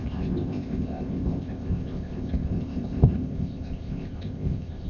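Detergent powder mixing machine running steadily, a low motor hum and rumble as it churns the washing powder, with a single sharp knock about three seconds in.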